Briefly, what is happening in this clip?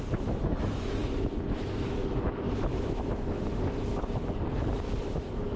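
Wind buffeting the microphone and water rushing past the hull of a Highfield Sport 390 inflatable boat under way.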